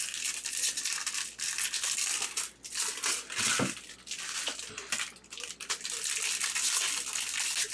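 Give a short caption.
Foil wrappers of 2023 Bowman baseball card packs crinkling and tearing as the packs are opened and handled.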